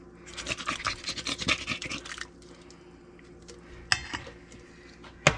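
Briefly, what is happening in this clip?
A spatula scraping crushed pineapple out of a tin can into a stainless steel mixing bowl.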